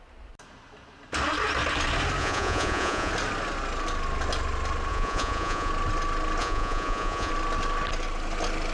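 Volkswagen Jetta 2.0-litre four-cylinder engine starting about a second in and settling to idle, with a whine that falls and then holds steady. Through it runs an irregular ticking that does not keep time with engine speed.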